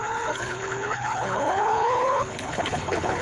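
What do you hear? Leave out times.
Several backyard hens clucking at once, a continuous overlapping chatter of short wavering calls.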